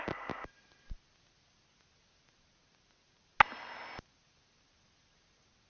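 The last word of a pilot's radio call comes over the headset intercom feed, then the line goes quiet. A click comes about a second in, and a half-second burst of radio noise with a click at each end comes a little past the middle. No engine is heard on the intercom feed.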